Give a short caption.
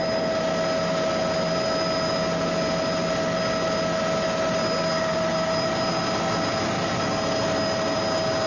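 Small aircraft in flight, heard from inside the cabin: a steady engine and airflow drone with a constant whine over it.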